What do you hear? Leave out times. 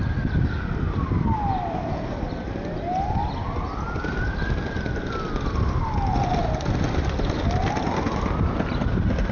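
A siren wailing.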